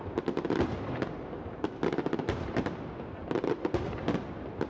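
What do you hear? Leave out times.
Aerial firework shells bursting in quick succession: a continuous barrage of sharp bangs over a heavy rumble.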